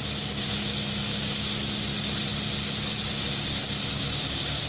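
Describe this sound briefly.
Tractor-driven Power King wheat thresher running under load as straw is fed into it: a steady whir from the drum and fan over the tractor diesel's low, even pulsing.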